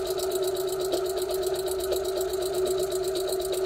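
Necchi electric sewing machine running steadily while stitching a seam through fabric, its needle going at about ten stitches a second over the motor hum.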